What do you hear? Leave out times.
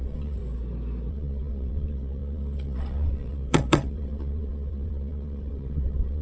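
Steady low rumble of background noise, with a few soft clicks and taps scattered through it.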